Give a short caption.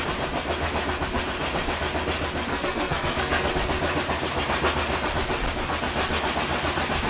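Steam train running along the rails.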